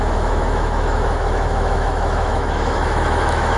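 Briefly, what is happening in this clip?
Cummins N14 inline-six diesel of a 1996 Kenworth T800 idling steadily, heard from inside the cab as an even low rumble.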